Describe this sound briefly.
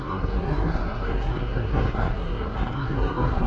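BTS Skytrain car running along its elevated track, heard from inside the cabin as it nears a station.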